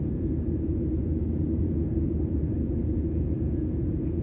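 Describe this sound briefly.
Steady low drone of a jet airliner's engines and rushing air, heard inside the cabin while the plane climbs out after takeoff.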